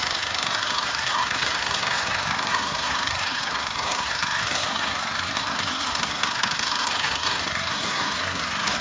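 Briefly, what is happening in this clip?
Small electric concrete mixer running, its drum turning with wet mortar inside: a steady gritty churning over a motor hum and whine.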